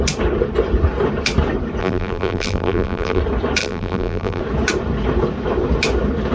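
Miele W1 front-loading washing machine drum starting to turn a heavy load of cottons. There is a steady low mechanical run with a sharp click a little more often than once a second.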